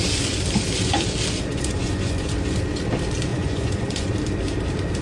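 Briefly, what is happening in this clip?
Ketchup-mixed rice sizzling in a frying pan over a gas flame as it is stir-fried and tossed.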